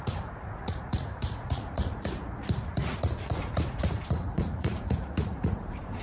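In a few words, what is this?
tent stake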